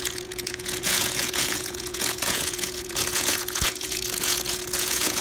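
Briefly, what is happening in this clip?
Clear plastic packaging crinkling and crackling as it is handled and pulled at to get it off.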